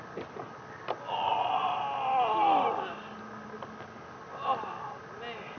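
Indistinct voices talking at a distance, with two short clicks, one at the start and one about a second in.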